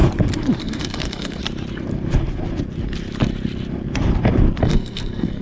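A baitcasting rod cast right at the start, then the baitcasting reel being wound in, with irregular sharp clicks and handling noise over a low steady rumble.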